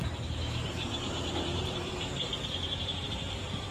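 A steady chorus of chirping frogs and insects, with a low engine hum underneath.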